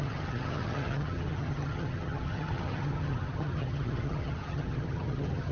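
Wind buffeting the camera microphone: a steady low rumble over the noise of a busy city street with passing cars.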